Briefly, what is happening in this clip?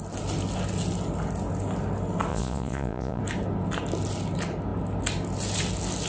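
Mouth chewing a bitten ice cream sandwich of soft wafer biscuits, with scattered small crunching clicks over a steady low hum.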